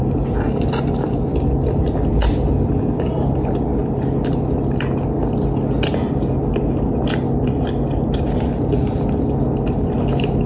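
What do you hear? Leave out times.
Close-up chewing and biting of a chicken avocado sandwich and bread.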